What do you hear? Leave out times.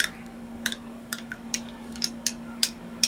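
Drink preparation at a cafe counter: many light, separate clinks and taps of cups, utensils and containers.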